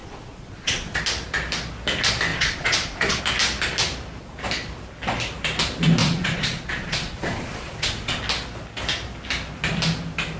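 A whiteboard being wiped with an eraser: a quick, irregular run of rubbing strokes, several a second, starting about half a second in.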